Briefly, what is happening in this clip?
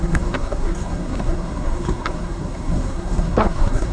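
Car engine idling while stopped, heard from inside the cabin through a dashcam microphone: a low, steady rumble.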